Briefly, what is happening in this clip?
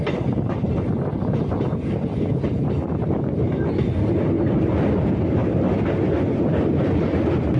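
Passenger train running at speed, heard from an open coach doorway: wheels rumbling and clacking on the track, with wind.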